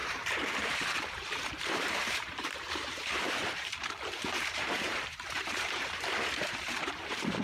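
Muddy pond water being scooped and flung out with a plastic basin and a bucket: repeated splashes and sloshes, about one every second or so.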